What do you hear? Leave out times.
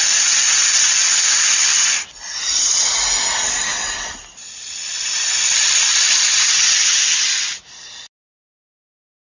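Snake hissing.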